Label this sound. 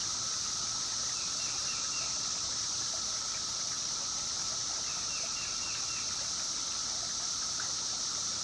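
cicadas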